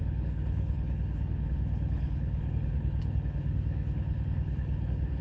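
A semi truck's diesel engine idling, heard inside the sleeper cab as a steady low rumble.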